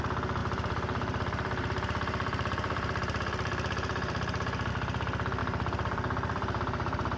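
Fishing boat's inboard engine running steadily under way, with a fast, even knocking beat.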